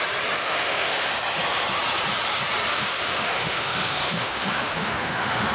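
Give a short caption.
LMS Jubilee class 4-6-0 steam locomotive passing with a steady hiss of steam.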